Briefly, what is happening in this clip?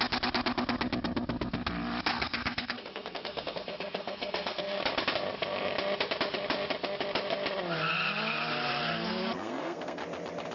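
Mitsubishi Lancer Evolution turbocharged four-cylinders revving, with rapid popping and crackling from the exhaust over the engine note. The pops are backfires: unburnt fuel igniting in the exhaust, which glows with flame.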